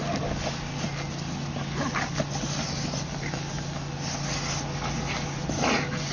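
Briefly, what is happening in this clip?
Dog digging for a mole in lawn soil: irregular scratching and scraping of paws in earth.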